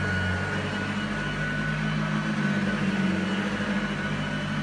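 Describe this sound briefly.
1976 Hoover Junior U1012 upright vacuum cleaner running steadily while pushed back and forth over carpet: its motor and metal fan give a steady whine over a low hum.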